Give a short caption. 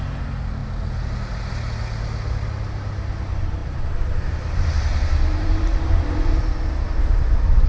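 A car engine running.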